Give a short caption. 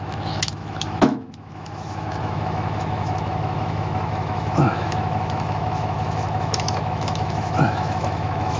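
Truck engine idling steadily, with a few clicks and knocks from handling around the fifth-wheel hitch.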